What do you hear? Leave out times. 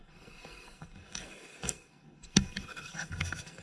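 Irregular rubbing and scratching right against the microphone, with sharp clicks scattered through it.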